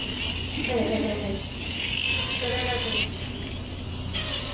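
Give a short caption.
Hurricane cordless foot drill sanding a heel to remove callus.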